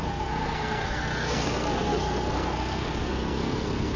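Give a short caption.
Go-kart engine running hard, heard on board the kart. Its pitch falls and climbs again as the kart eases off and accelerates through the track's bends.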